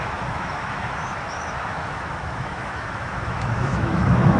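Jet roar of an Avro Vulcan's four Rolls-Royce Olympus turbojets in flight, steady and distant at first, then swelling sharply louder in the last second.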